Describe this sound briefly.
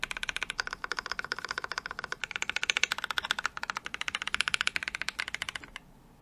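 Mechanical keyboard with lubed and filmed Black Cherry Pie linear switches, a brass plate and GMK keycaps, typed in short bursts of rapid keystrokes separated by brief pauses.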